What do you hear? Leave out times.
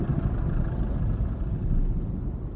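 Road noise heard from a moving bicycle.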